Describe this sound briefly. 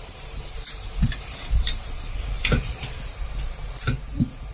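Irregular sharp clicks and taps of a perforated metal slotted spoon against a kadhai as a fried bhatura is turned and lifted out of the oil.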